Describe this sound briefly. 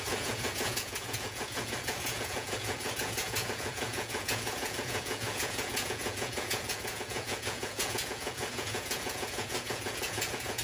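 A small engine-driven machine running steadily with a rapid, even clatter of clicks.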